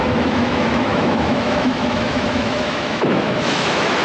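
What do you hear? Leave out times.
Sea surf: a steady rushing wash of waves under a few held, slowly shifting low tones.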